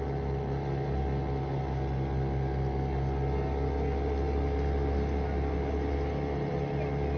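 Motorboat engine running at a steady speed, a continuous low hum with an even drone and no change in pitch.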